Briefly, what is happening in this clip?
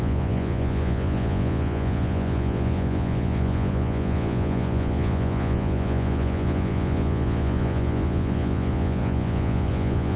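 Laverda M100 AL combine harvester running steadily while cutting wheat: a constant, loud drone of engine and machinery heard from the open driver's platform.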